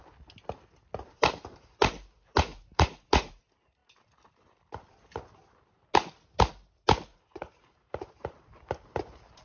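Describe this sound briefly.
Pistol shots fired in quick strings of three to five, about fifteen in all.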